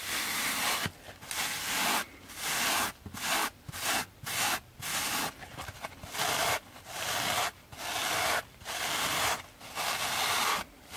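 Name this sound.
sponge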